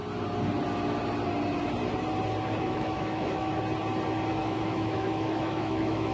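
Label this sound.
motorboat engine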